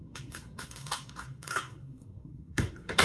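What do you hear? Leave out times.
Kitchen scissors snipping through a king crab leg's hard shell: a run of sharp, crunchy cracks.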